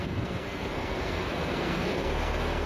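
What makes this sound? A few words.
car engine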